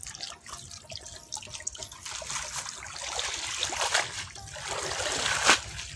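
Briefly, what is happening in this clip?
Water splashing and trickling as a wet cast net is hauled up and swished in shallow river water, streaming off the mesh.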